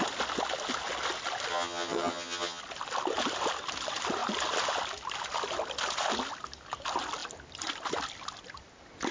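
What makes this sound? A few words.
water splash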